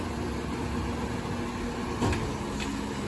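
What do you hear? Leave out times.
Rear-loading recycling truck's engine running, its pitch stepping up and down as the hydraulic rear bin lifter raises and tips wheelie bins into the hopper.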